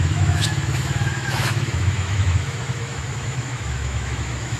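Steady low rumble of distant road traffic, with two brief rustles of dry leaf litter about half a second and one and a half seconds in.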